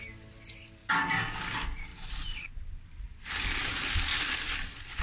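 Crumpled paper crinkling and rustling as it is stuffed by hand into the firebox of a small steel wood stove, in three bursts, the last and longest near the end.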